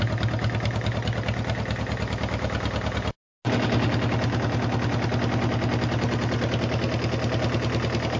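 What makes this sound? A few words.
tractor engine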